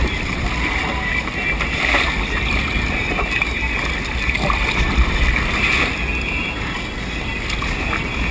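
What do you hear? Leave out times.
Kayak paddle strokes and water washing along the hull of a sit-on-top fishing kayak on open sea, over a steady low wind rumble on the microphone.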